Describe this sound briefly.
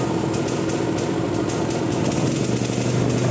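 Portable 3500 gasoline generator engine running, just pull-started and noisy.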